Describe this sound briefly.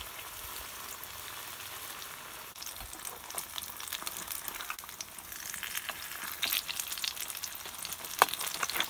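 Wheat-flour fritter batter sizzling in hot oil in a small metal frying pan.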